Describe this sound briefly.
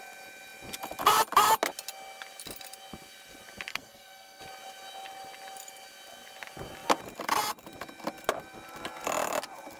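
Steel engine-hoist parts and loose bolts clanking and rattling as they are handled during assembly.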